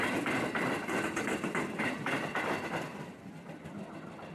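Electric commuter train passing close by, its wheels clacking over the rail joints about four times a second, fading away after about three seconds as the train clears.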